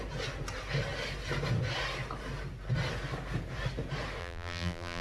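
Towel rubbing and wiping over the padded black upholstery of a pedicure spa chair: several soft swishes, with a light bump about three seconds in.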